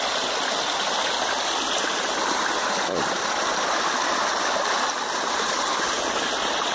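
Small forest stream running over rocks: a steady rush of shallow flowing water.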